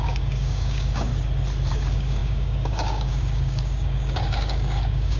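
Steady low engine hum, even and unchanging, with faint short high chirps and light ticks over it.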